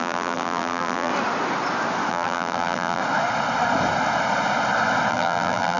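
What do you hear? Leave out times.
Steady outdoor background noise on a golf course, an even hiss with no distinct putter strike or ball drop standing out.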